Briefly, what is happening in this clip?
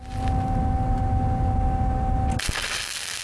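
Lincoln wire-feed welder burning flux-core wire in tack welds.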